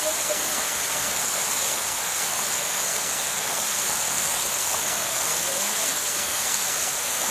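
Waterfall: a steady, even rush of water falling onto rocks and into a pool.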